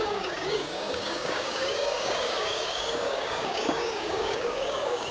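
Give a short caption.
Several radio-controlled model racing cars lapping the track together, their motors whining in overlapping tones that rise and fall in pitch as they speed up and slow down.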